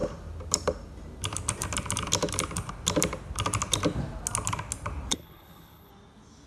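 Fast typing on a compact mechanical keyboard: an irregular run of sharp key clacks that stops abruptly about five seconds in, leaving quiet room tone.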